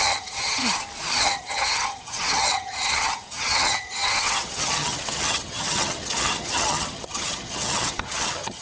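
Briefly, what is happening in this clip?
Two-man crosscut saw pulled back and forth through a dead black birch trunk.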